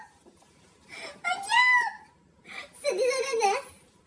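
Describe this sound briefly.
A man's high-pitched, wordless cries of delight.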